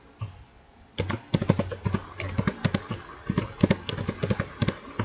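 Typing on a computer keyboard. After a few scattered keystrokes comes a fast, steady run of key presses from under one and a half seconds in. One sharp, louder keystroke lands just before the end.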